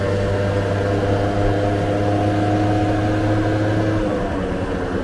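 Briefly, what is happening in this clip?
Vespa scooter engine running at cruising speed under steady wind and road noise.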